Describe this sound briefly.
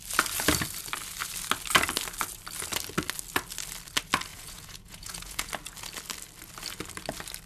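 Dyed gym chalk blocks coated in glitter crushed by hand.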